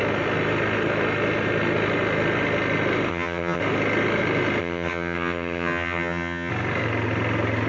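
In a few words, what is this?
ATV engine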